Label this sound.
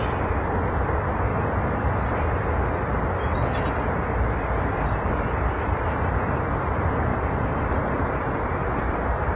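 songbird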